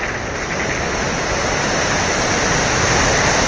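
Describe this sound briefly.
Wind rushing over the microphone of an AXN Floater Jet's onboard camera as the electric RC plane flies.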